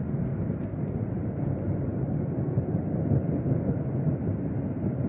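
Steady low outdoor background rumble, with no clear single event.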